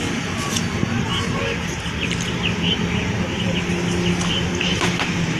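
Two sharp clicks close together about four and a half seconds in, from hands handling metal parts at the exposed clutch side of a motorcycle engine. Under them a low steady hum and faint high chirps.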